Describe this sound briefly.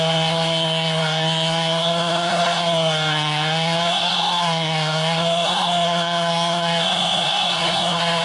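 Husqvarna 445 two-stroke chainsaw running at full throttle while its chain cuts through a log.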